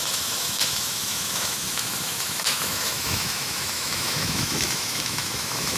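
Vegetables (broccoli, carrots, red peppers) sizzling steadily in a hot carbon steel wok. A few sharp clicks, about one, two and nearly three seconds in, come from a metal garlic press being loaded and squeezed.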